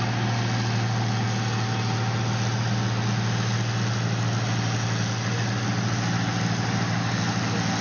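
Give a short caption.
Heavy diesel engine of a Komatsu bulldozer running steadily, a low drone over a wide mechanical noise.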